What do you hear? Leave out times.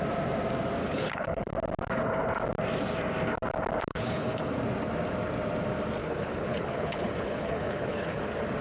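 Light aircraft's engine and propeller heard from inside the cabin, running steadily as the plane rolls along the runway after landing.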